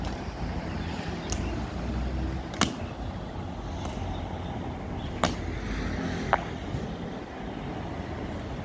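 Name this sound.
footsteps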